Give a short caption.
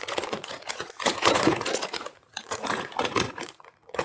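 Packaging rustling and crinkling as a graphics card is pulled out of its box, in two long stretches.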